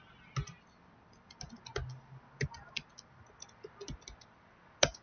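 Computer keyboard typing: an irregular run of short key clicks, with one sharper, louder keystroke about four and a half seconds in.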